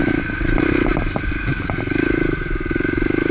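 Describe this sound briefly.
A Kawasaki KLX250 dirt bike's single-cylinder four-stroke engine running under way on a rough dirt trail, its note dropping off briefly several times before pulling again. Frequent knocks and rattles come from the bike over the rocky ground.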